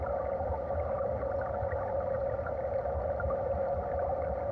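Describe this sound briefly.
Mountain stream water flowing past a submerged underwater camera: a steady, muffled rushing with fine crackling and a low rumble underneath.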